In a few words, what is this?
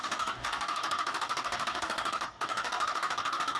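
machine gun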